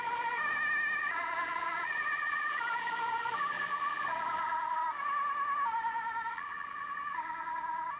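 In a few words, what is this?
ambulance siren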